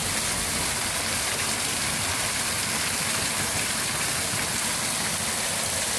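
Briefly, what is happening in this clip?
Small waterfall pouring over a mossy boulder: a steady, even rush of falling and splashing water.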